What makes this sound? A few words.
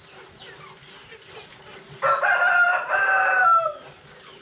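rooster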